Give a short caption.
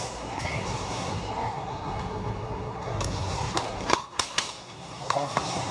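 Airsoft rifles firing.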